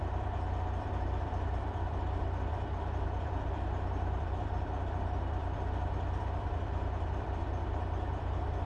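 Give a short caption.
Heavy diesel truck engine idling steadily, a constant low rumble with a steady mid-pitched hum over it.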